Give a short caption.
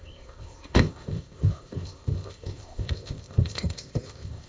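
Footsteps going down carpeted stairs.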